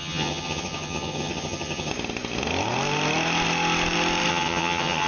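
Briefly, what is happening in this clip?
Shindaiwa 220 brush cutter's 22 cc two-stroke engine idling.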